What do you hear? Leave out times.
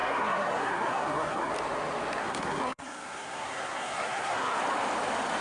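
Steady road and engine noise of a car driving along.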